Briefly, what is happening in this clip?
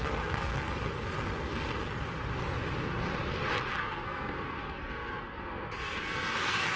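Military jet engine noise from aircraft on a runway.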